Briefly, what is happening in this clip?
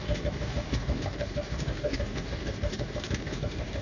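A 12/14 hp Petter S type two-stroke hot-bulb semi-diesel engine running steadily with an even, rapid beat of firing strokes while belt-driving a dynamo.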